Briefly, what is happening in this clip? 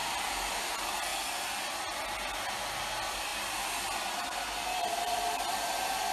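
Handheld hair dryer running steadily: a continuous rush of blown air with a motor whine that wavers slightly in pitch.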